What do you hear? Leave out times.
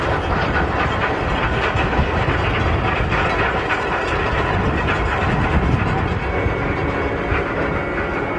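Ro-ro ferry Porfyrousa passing close while arriving in port: a loud, steady rumble of its engines and of water churning along the hull.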